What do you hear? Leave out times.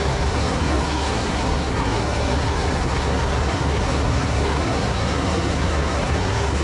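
Massey Ferguson 86 combine harvester running steadily while cutting grain, heard from the driver's seat: a constant engine drone under the dense clatter and rush of the header and threshing works.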